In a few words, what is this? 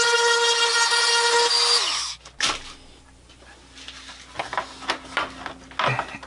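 rotary tool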